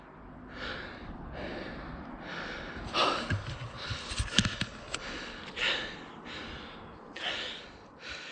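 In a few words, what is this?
breathing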